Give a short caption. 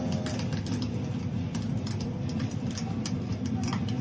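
A steady low rumble of a running vehicle, with scattered light clicks and ticks over it.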